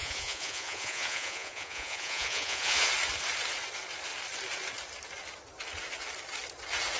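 Steady hissing with a few faint crackles from a small fire in a tin-can camp stove under a steaming, lidded pot, swelling about two and a half seconds in, with some close handling rustle.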